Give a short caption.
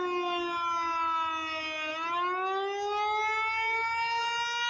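Eclipse 8 outdoor warning siren sounding a test wail.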